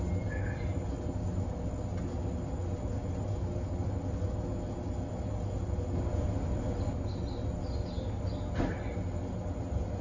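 Steady low hum of a stationary JR 189 series electric train's onboard equipment idling, with a constant thin high whine over it. A single sharp click comes about eight and a half seconds in.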